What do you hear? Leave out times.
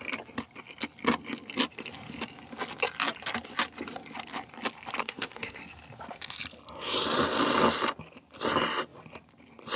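Close-miked chewing of a mouthful of tuna-mayo kimbap, with small wet mouth clicks.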